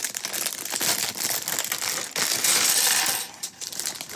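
Loose Lego pieces rattling and clicking against each other, with crinkling of the clear plastic parts bag as it is opened and handled. It dies down after about three and a half seconds.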